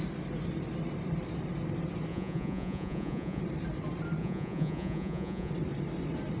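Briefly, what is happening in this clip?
Steady interior cabin noise of an airliner taxiing after landing: the jet engines run at low power over a low rumble from the undercarriage.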